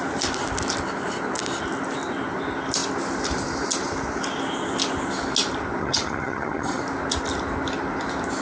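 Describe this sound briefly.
Eating at a table: chewing, with scattered short clicks and clinks of plates and cutlery.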